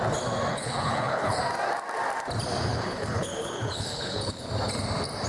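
A basketball being dribbled on a wooden sports-hall floor, with repeated bounces and the high, short squeaks of trainers on the court.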